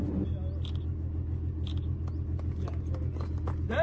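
A steady low engine drone, with a few faint clicks over it.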